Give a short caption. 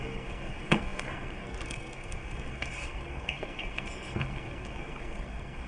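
Hands tearing apart a crispy fried pork knuckle and a fork clicking on the plate, with a few sharp clicks.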